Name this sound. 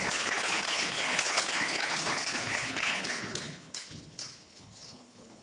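applause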